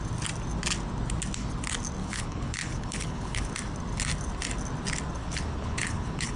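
Hand-twisted pepper grinder cracking black peppercorns: a steady run of sharp crunching clicks, two or three a second.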